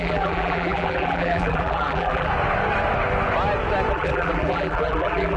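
Saturn V first stage's five F-1 rocket engines firing at liftoff, a dense low rumble, with indistinct voices over it.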